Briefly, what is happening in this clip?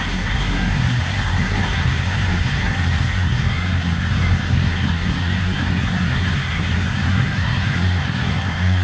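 BMW M1000RR's 999 cc inline-four idling steadily through its Akrapovic exhaust, loud and with no revving.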